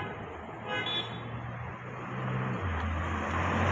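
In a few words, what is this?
car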